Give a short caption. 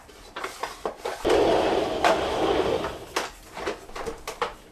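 Handling sounds from a white plastic rolling book trolley and the stationery in it: scattered clicks and knocks, with three longer stretches of rustling and rattling as it is moved and arranged.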